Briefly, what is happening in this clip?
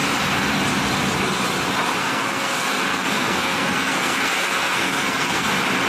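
Diesel engines of heavy earthmoving machines running steadily: a dump truck tipping its load, a padfoot vibratory roller and a crawler dozer.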